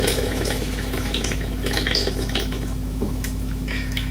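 A person sipping and swallowing carbonated soda from a can, faint, with small wet clicks.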